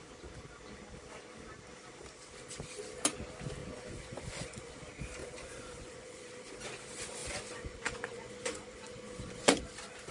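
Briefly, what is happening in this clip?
Hand soldering on a circuit board: a few sharp clicks as metal tweezers and a soldering iron touch the component and board, over a steady low hum and rumble of background noise.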